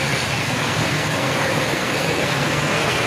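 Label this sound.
frying meat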